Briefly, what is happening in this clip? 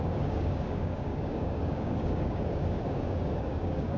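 Guided bus running at speed along the O-Bahn busway's concrete guide track, heard from inside the cabin at the front: a steady low rumble.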